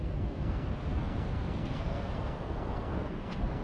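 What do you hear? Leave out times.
Ocean surf breaking and washing up the sand around the feet, the wash swelling and easing, with wind buffeting the microphone.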